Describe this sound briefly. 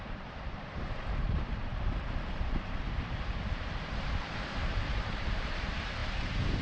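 Wind buffeting the microphone, a loud gusty rumble, over a steady running vehicle or machine sound.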